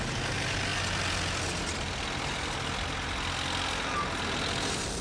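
Steady engine drone with a rushing noise behind it, from an open jeep driving fast and a light propeller plane flying low over it.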